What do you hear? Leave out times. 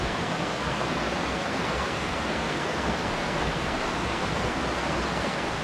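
Steady rain falling on leafy trees, an even, unbroken hiss.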